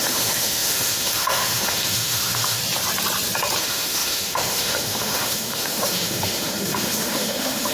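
Chopped garlic sizzling gently in hot oil in a small saucepan, cooking off its moisture. A wooden spatula stirs it, with scattered sharp clicks against the pan, the strongest about a second in.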